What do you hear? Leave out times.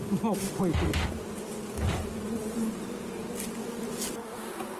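A mass of honeybees humming steadily over an opened hive box full of comb and honey. Scattered sharp clicks sound over the hum.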